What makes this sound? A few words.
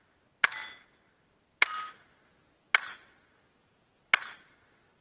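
pistol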